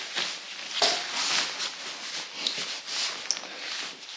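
Three-layer nylon waterproof rain jacket rustling and swishing in a run of irregular strokes as it is pulled on and handled.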